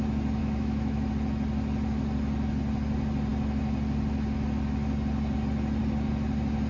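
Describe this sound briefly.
Semi truck's diesel engine running steadily under load, heard from inside the cab, with the Jake (engine) brake holding the heavy truck back on a steep downgrade.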